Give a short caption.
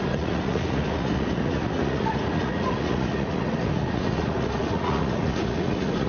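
A freight train of tank cars rolling past close by: the steel wheels running on the rails make a steady, loud noise.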